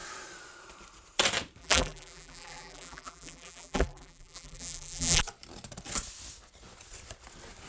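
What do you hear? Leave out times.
A large cardboard shipping box being opened: tape slit and torn and the flaps pulled open, with irregular sharp knocks and scrapes of cardboard between stretches of rustling.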